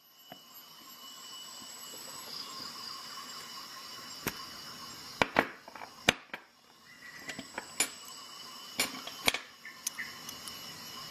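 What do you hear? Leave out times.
Scattered sharp clicks and taps of small metal tool-adapter parts being handled and set down on a hard work surface, about ten in all at irregular intervals, over a steady background hiss.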